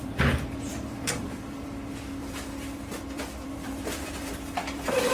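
A large knife chopping through a cabbage onto a plastic cutting board, with one sharp knock about half a second in and a lighter one a second later, over a steady low hum. Near the end a commercial vegetable cutter's electric motor starts and runs with a steady whine.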